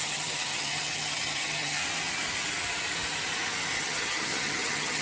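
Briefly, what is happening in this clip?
Vertical band sawmill running, its blade cutting lengthwise through a mahogany log with a steady hissing whir.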